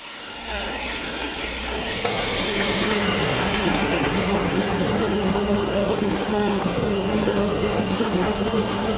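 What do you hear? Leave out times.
Steady hum of shop machinery.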